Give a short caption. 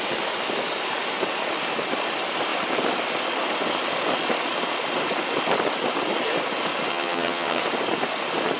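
Rheem 5-ton R22 air-conditioning condensing unit running: its condenser fan blows a steady rush of air up through the top grille. The system is running on its original R22 charge, left to stabilize before pressures, superheat and subcooling are read.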